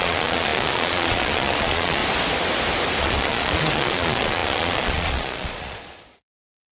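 Steady rain falling on garden foliage, an even hiss with a low rumble beneath, fading out near the end.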